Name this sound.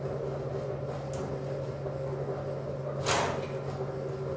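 shake table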